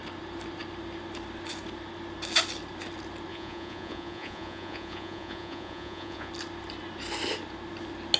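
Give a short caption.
Spaghetti being slurped and a metal fork tapping and scraping on a wooden plate while eating.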